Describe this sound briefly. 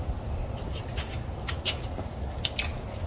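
A few faint, scattered clicks and light taps as the air compressor's run capacitor and its wire connectors are handled by hand, over a low steady rumble.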